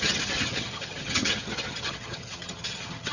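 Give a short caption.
Plastic wheels of a garbage cart rattling and scraping over an icy, rutted driveway as it is pushed along, fading as it moves away.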